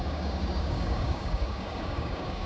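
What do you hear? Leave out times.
Jet airliner engines at an airport, a steady low rumble with a faint high whine.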